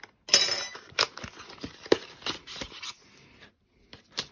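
A small white cardboard accessory box being pulled open by hand, with a rustling scrape of card about half a second in, then scattered sharp clicks and taps as the flaps and insert come apart.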